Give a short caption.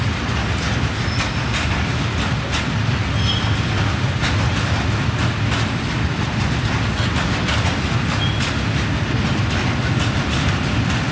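Freight train of covered hopper wagons rolling past on departure, wheels clicking over rail joints and points, with a few short high wheel squeals.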